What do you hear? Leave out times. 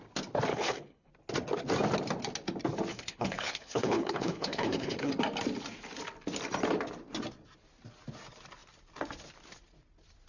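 Wooden writing desk being forced open by hand.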